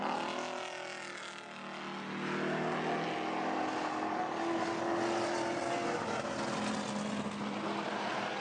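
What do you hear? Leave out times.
Engines of racing pickup trucks revving and easing as the trucks go by on the track. The sound is loud and continuous.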